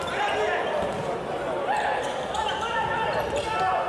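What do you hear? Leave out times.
A futsal ball being kicked and bouncing on a wooden indoor court, among players' shouts and calls that echo around a large sports hall.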